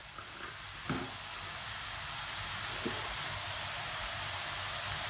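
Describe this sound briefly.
Masala-coated okra deep-frying in hot oil in a wok.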